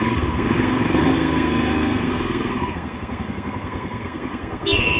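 Motorcycle engine running as the bike pulls away and rides, heard from the rider's seat, with a steady pulsing throb. A brief sharp, loud noise comes near the end.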